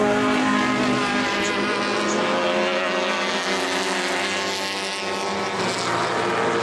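A pack of small Alfa Romeo and Fiat club racing cars passing one after another under power, several engines running at once with their pitches overlapping and shifting as each car goes by.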